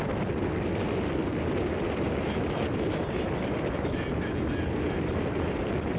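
Steady wind buffeting the microphone, mixed with the rush of sea water around a boat under way.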